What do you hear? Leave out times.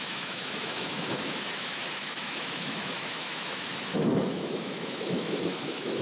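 Rain falling steadily on a shingled roof during a thunderstorm.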